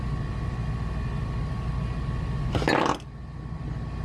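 A steady low hum, broken about three seconds in by one brief, loud throaty sound from the person, like a burp or a cough.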